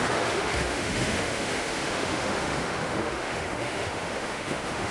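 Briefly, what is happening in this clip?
Small Baltic Sea waves breaking at the shoreline and washing in over pebbles.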